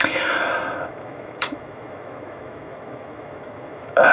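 Two short clicks, the first followed by a soft breathy noise, then a quiet stretch, then a loud breathy rush of air near the end, like a sharp breath at the microphone.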